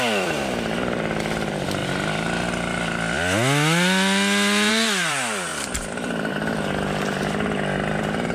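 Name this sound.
chainsaw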